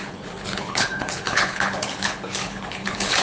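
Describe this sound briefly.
Plastic cling film crinkling and crackling as it is stretched and pressed over a glass bowl.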